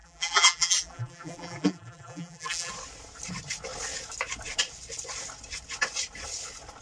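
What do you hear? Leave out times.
Utensils clinking and scraping against a stainless steel pot in irregular bursts as ingredients go in.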